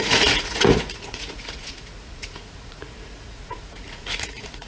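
Clear plastic wrapping crinkling as a laptop power adapter is handled and unwrapped, with one sharp knock a little under a second in. After that only faint ticks and a brief rustle near the end.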